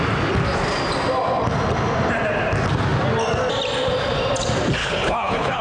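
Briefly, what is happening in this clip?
A basketball bouncing on a hardwood gym floor, with players' indistinct voices echoing in the large hall.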